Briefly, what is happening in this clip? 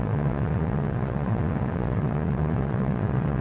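Dashmesh 9100 self-propelled combine harvester running steadily under way, its diesel engine and threshing machinery making a loud, even, low-pitched noise heard from the open operator's platform.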